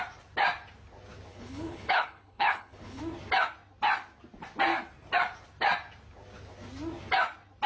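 A dog barking repeatedly in quick runs of sharp barks, about two a second, with short pauses between the runs.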